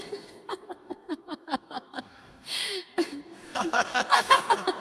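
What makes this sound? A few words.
laughter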